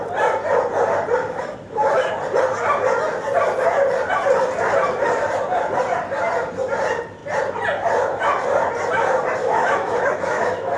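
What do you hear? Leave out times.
Many dogs barking and yipping at once in a shelter kennel block: a continuous, overlapping din with no pauses.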